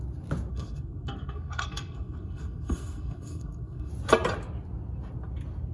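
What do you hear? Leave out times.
Clicks and knocks of a Warn winch and its cables being handled.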